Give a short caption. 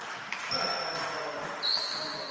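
Scattered clicks and short high pings of table tennis balls striking tables and bats in a sports hall, over a murmur of voices.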